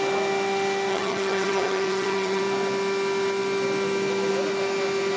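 A motor-driven machine running steadily: a constant hum with a strong, unwavering whine and a hiss, with no change in speed.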